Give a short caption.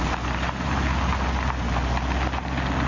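Car engine idling.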